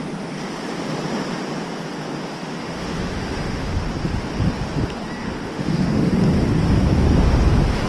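Surf breaking and washing up a sandy beach, with wind buffeting the microphone; the low rumble of the wind grows heavier about two-thirds of the way through.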